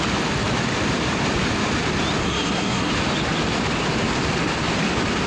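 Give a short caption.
Steady wind noise on the microphone.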